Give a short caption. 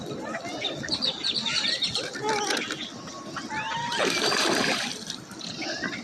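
Lake water lapping and sloshing around dabbling ducks tipping up to feed, with many short bird chirps and calls throughout.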